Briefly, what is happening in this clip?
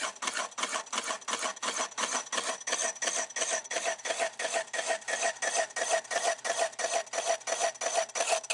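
A turning tool cutting a wooden bowl blank spinning on an old metal lathe.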